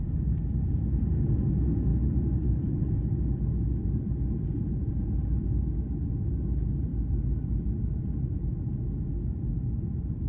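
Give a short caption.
Cabin noise of a Boeing 757-200 rolling on the ground after landing.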